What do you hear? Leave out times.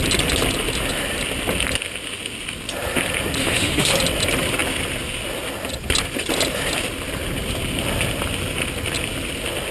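Mountain bike riding over rocky singletrack, heard from a helmet-mounted camera: tyres rolling over dirt and rock with the bike rattling and sharp knocks over bumps.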